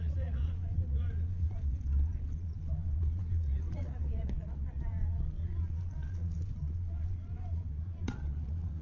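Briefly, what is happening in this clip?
Wind rumbling on the microphone over faint voices of players and spectators calling out, with a few sharp knocks along the way.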